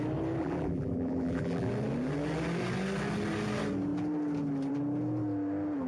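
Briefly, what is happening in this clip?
1997 Subaru Impreza's flat-four boxer engine, heard from inside the stripped cabin, revving up and down as the car drives around the dirt derby track.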